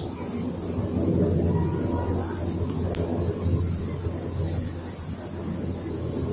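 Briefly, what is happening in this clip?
Insects chirping steadily in a high, evenly pulsing trill over a low, fluctuating rumble.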